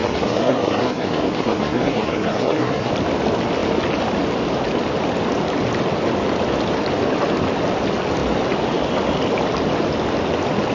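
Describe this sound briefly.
Shallow river flowing over rocks and small riffles, a steady rushing of water.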